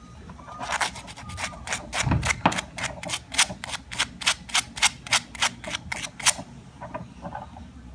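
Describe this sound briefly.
Fine sandpaper rubbed back and forth on a small brass switch contact, scraping burnt black deposits off it so the trigger switch will make good contact again.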